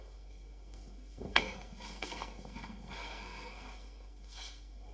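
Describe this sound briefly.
A few sharp clicks and clacks of small metal bonsai scissors as bougainvillea branches are trimmed.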